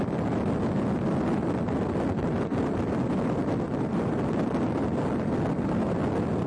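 Steady wind rushing and buffeting against the microphone, an even roar with no clear motor tone.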